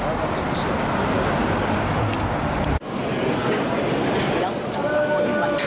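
Busy street noise of road traffic passing, with people talking in the crowd around. About halfway there is an abrupt cut to a quieter scene of crowd chatter.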